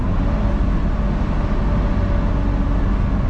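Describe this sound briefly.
Volvo B7TL double-decker bus's 7-litre six-cylinder diesel running under way, heard from the upper deck.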